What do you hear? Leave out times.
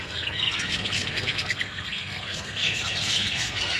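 A mixed roost of herons and cormorants chattering: many birds calling at once in a dense, continuous chorus of short, high, overlapping calls.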